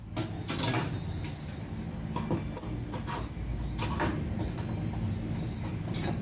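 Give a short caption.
Tools and metal window-frame parts being picked up, set down and knocked against a workbench.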